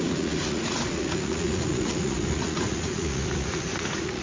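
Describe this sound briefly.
Lumps of charcoal tipped from a crinkling bag into a small stainless-steel grill box.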